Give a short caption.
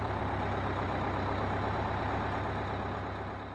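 An engine idling steadily, with a noisy hiss over a low hum.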